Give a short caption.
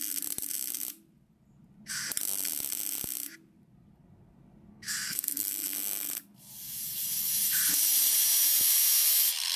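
MIG welder laying short stitch welds on a steel car crossmember.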